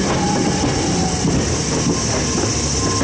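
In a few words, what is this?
electric train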